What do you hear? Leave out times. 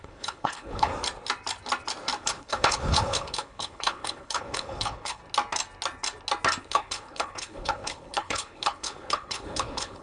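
Hydraulic shop press bottle jack being pumped to bring the ram down onto a clutch pressure plate.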